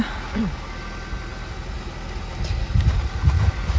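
A car engine idling, with wind gusts rumbling on the microphone in the second half.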